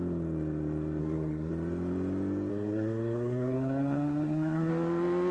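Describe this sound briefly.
Kawasaki ZX10R's inline-four engine through an Akrapovic exhaust, heard from the rider's seat while riding.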